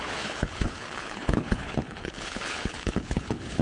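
Fireworks show: aerial shells bursting in a rapid, irregular run of bangs, over a continuous crackling hiss from the burning stars.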